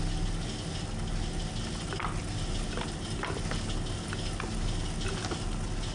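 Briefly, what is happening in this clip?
Electric potter's wheel humming steadily while a wire loop trimming tool shaves leather-hard clay from the foot of an upturned pot, a soft continuous scraping.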